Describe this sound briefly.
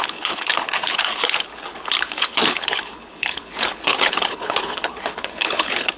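Clear plastic blister packaging crinkling and crackling as it is handled and pulled open by hand, with irregular crunches and crackles.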